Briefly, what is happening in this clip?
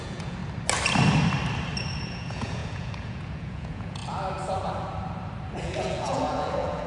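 Doubles badminton rally in a large sports hall: sharp cracks of rackets hitting the shuttlecock, short squeaks of shoes on the wooden court, and a few heavier thuds, over a steady low hum and some voices.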